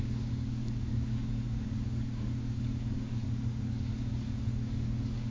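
A steady low hum that does not change, with faint hiss above it and no other sound.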